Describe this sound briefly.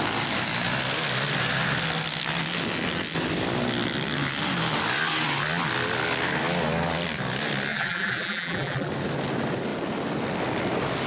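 Several sport quad (ATV) engines running hard and revving, a continuous, loud engine sound that rises and falls as the quads ride round a dirt track.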